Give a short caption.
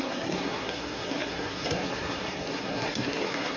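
Small waves lapping against a fishing kayak's hull, with wind on the microphone and a few light knocks.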